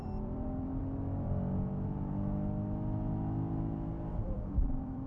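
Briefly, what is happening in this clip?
Nissan 350Z's VQ35DE 3.5-litre V6 under full throttle, heard from inside the cabin during a 100–200 km/h pull.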